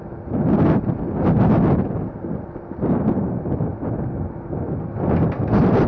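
Wind buffeting the microphone of a moving Superpedestrian e-scooter, swelling and dipping in loud gusts, with short clattering knocks as the scooter jolts over the boardwalk.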